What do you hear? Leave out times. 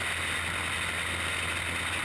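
Onboard sound of a caged racing kart at speed: its engine runs in a loud, steady drone with little change in pitch.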